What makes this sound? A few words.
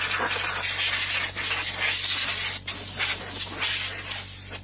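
air blow gun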